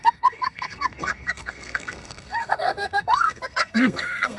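Crinkling and rustling of a foil chips packet as a hand rummages in it and pulls snacks out, in a run of sharp crackles. Short rising and falling gliding sounds break in near the start and again from about two and a half seconds in, one sliding down low.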